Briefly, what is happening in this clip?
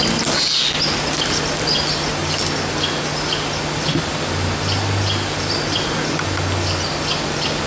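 Small birds chirping repeatedly, short high calls in quick series, with two louder calls. A few faint crackles of footsteps on dry forest litter.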